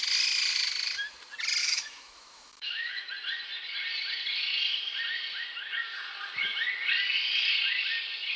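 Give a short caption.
Laughingthrush of the species called khướu đầu xám (khướu đất) calling: a dense, rapid chattering of short high notes.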